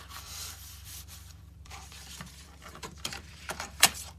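Paper rustling and sliding as journal pages are handled on a cutting mat, then a few light taps and one sharp click about four seconds in.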